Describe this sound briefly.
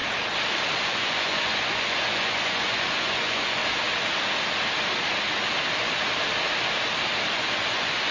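Heavy rain pouring steadily on corrugated tin roofs, a dense, even hiss.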